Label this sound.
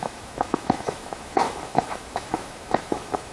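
tennis court taps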